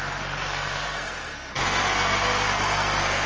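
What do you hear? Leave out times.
Kubota L-series compact tractor's diesel engine running while the tractor is driven.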